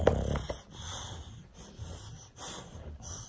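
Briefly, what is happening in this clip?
English bulldog tugging on a ball toy held in its jaws, making dog noises and breathing sounds.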